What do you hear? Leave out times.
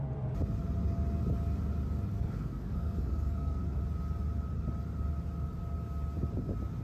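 Twin Ilmor 5.3 L V8 sterndrive engines of a Formula 290 Bowrider running steadily under way, with wind and water noise.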